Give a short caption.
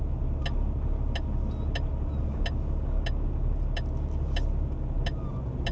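Rigid HGV lorry running on a narrow lane, a steady low engine and road rumble heard inside the cab.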